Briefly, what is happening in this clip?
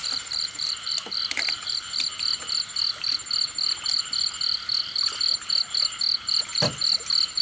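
Night chorus of frogs and insects.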